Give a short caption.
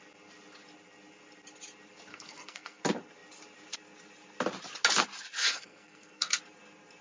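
Flat-pack desk parts being handled during assembly, with metal drawer rails, laminated panels and plastic wrap.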